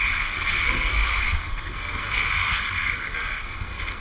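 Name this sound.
snow sliding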